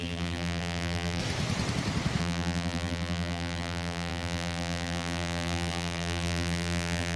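Motorcycle and auto-rickshaw engines running steadily at low speed as they drive through floodwater, with water splashing around the wheels.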